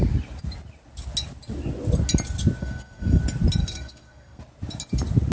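Wind chimes tinkling intermittently over irregular low rumbles of wind buffeting the microphone.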